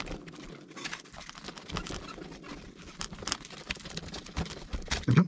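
Plastic prying card scraping and crackling as it is worked through the adhesive under a MacBook Pro's battery cells: faint, irregular small clicks and scratches.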